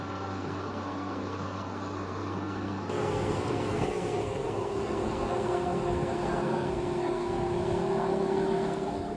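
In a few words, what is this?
engine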